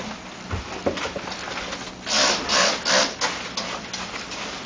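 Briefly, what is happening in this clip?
Two drawn-out, wavering animal calls.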